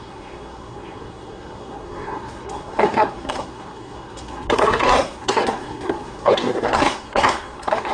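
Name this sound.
plastic bottle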